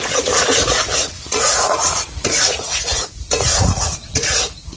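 A metal spatula scraping and stirring a thick spice paste around a steel karahi, in uneven strokes with a sharper clack of metal on metal about two seconds in, over a light sizzle of oil. The masala is being fried down (bhuna) in hot oil.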